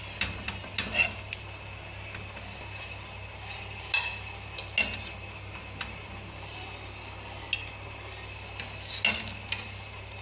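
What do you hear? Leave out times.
Serving spoon clinking and scraping against a granite-coated cooking pot as biryani rice is scooped out, with a handful of sharp clinks at irregular intervals.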